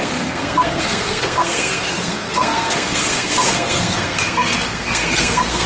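Vehicle engine running under a short single-pitch beep repeating about once a second, with a brief higher steady tone past the middle.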